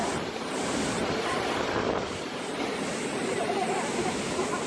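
Hurricane-force wind rushing through tall pine trees, with heavy rain: a steady, loud roar.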